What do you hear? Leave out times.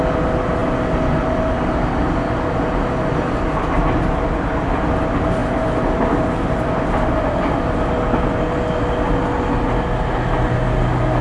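Running sound inside a JR East E231 series 1000 commuter train car at a steady speed: a continuous rumble of wheels on rail under a few level humming tones.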